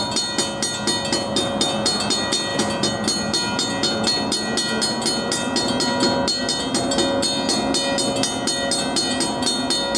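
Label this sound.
crossing bell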